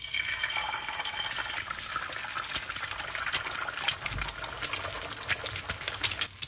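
Two eggs frying in hot oil in a pan: a steady sizzle with scattered crackling pops. It cuts off suddenly near the end.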